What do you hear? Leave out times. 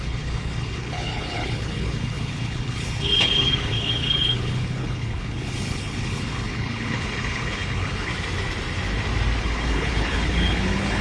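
Heavy, slow-moving highway traffic of diesel trucks and cars: engines running steadily, rising and falling in pitch a few times as vehicles pull away.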